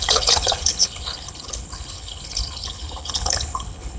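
Kerosene being poured from a plastic bottle into an aluminium pot, glugging and splashing. The splashes come thick in the first second, then thin to a quieter, uneven trickle with a few more splashes near the end.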